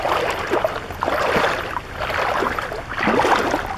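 Feet wading through shallow river water, the water sloshing and swishing in uneven surges with each step.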